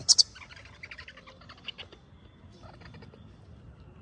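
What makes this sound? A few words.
macaque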